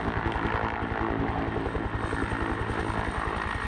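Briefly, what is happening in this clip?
Bell 212 helicopter lifting off: its two-bladed main rotor beats rapidly and evenly, with its twin turboshaft engines running underneath.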